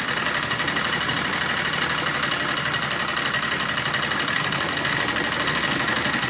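Black straight-stitch sewing machine running steadily, stitching through layered cotton fabric with a fast, even stitching rhythm as the curved edge of a hand bag panel is sewn.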